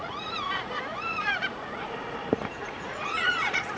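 Yellow-tailed black cockatoos calling faintly, in drawn-out cries that rise and fall, in three bouts: near the start, about a second in, and near the end. A single sharp click about halfway through.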